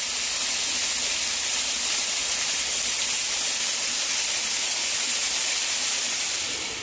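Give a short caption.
Steady rushing hiss of water tumbling over rocks in a creek cascade and waterfall.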